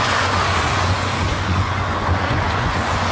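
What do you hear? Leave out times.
Street noise recorded by a bicycle-mounted action camera while riding: a steady low rumble of wind and road on the microphone.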